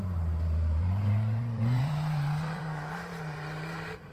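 Engine of a GAZ 69-based off-road trial special revving hard as it claws up a steep mud bank. The revs climb about one and a half seconds in and hold high, with a hiss of spinning tyres and flung dirt over it. The engine falls off briefly just before the end.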